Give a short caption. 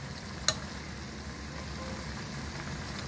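Soy-based braising sauce bubbling and sizzling steadily around pork ribs in a pan, with a few sharp clicks of metal tongs against the pan as the pieces are stirred and turned.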